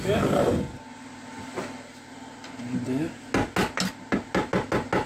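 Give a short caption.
Quick runs of hammer taps on a tool against the alloy casing of a Zündapp KS600 gearbox, knocking a cover loose.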